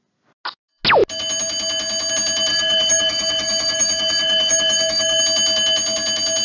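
Countdown timer alarm going off as the timer runs out. A short blip and a quick falling swoop are followed by loud, rapid alarm-clock-style bell ringing that holds steady for about five and a half seconds and then stops.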